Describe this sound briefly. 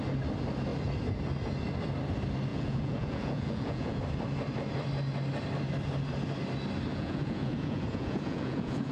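Freight train of autorack cars rolling past: steel wheels on the rails making a loud, steady rumble with a low hum under it and light clickety-clack from the rail joints.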